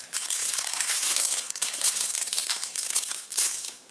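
Foil booster pack wrapper crinkling as it is pulled open and the cards are slid out, dying away near the end.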